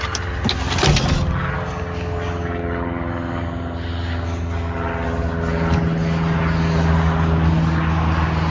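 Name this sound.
car engine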